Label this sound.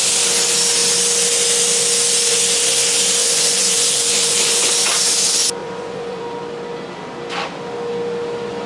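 air blow gun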